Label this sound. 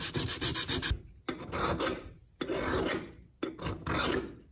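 file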